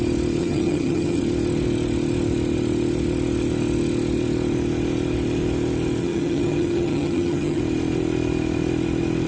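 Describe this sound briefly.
Motorcycle engine of a tricycle running steadily under way, heard from the sidecar.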